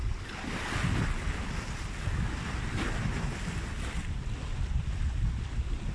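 Wind buffeting the microphone over the wash of sea waves on the shore, with louder rushes about half a second in and again around two and a half to three and a half seconds in.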